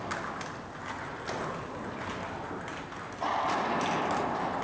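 Table tennis balls ticking off bats and tables, a run of short, irregular clicks from rallies. A louder swell of noise comes in about three and a half seconds in.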